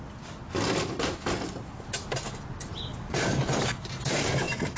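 Broken plastic and glass pieces from a stripped flat-screen TV clattering into a plastic garbage can, in several bursts with scattered clinks between them.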